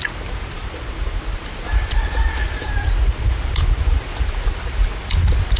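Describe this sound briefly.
Close-up eating sounds of someone eating grilled fish with his fingers: a few sharp mouth smacks and chewing.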